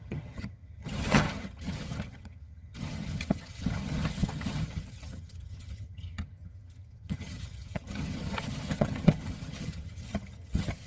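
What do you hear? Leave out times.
Electric garden branch shredder running with a steady whine while a branch is fed in.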